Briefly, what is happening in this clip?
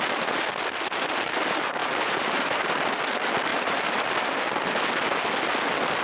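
Steady crackling rush of wind and road noise on a moving scooter, picked up by a chest-mounted camera, with no clear engine note.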